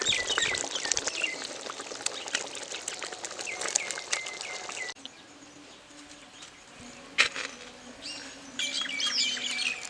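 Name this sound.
bird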